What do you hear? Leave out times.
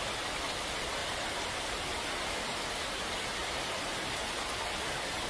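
Heavy rain pouring down in a steady, dense rush, fading in over the first moment.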